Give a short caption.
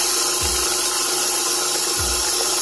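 KitchenAid Professional HD stand mixer running steadily, its wire whisk spinning through mashed baked sweet potato so the stringy fibres wind onto the whisk. A steady motor hum runs throughout.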